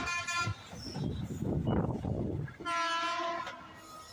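Train horn sounding two short blasts about three seconds apart, over the rumble of a moving train.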